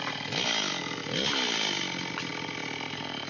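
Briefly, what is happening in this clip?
Stihl 070 two-stroke chainsaw blipped a few times.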